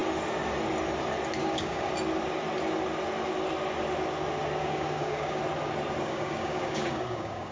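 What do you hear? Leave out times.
Metal lathe running steadily while turning a 4140 steel sleeve, a mix of motor and gear hum with cutting noise.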